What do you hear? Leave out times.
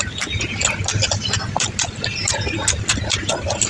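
Close-miked chewing of a mouthful of puri and masala egg curry: irregular wet clicks and smacks from the mouth.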